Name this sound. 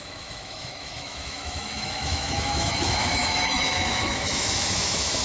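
electric train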